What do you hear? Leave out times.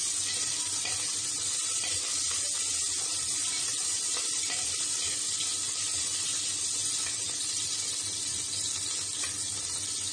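Sliced onions sizzling steadily in hot ghee in an aluminium pressure cooker, with a metal ladle stirring and now and then clicking and scraping against the pot. The onions are being fried to a light golden.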